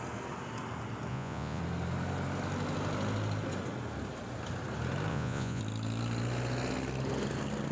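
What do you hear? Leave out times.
Wind rushing over the microphone of a handlebar-mounted phone while riding on a road.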